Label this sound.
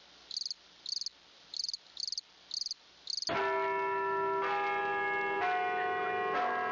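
crickets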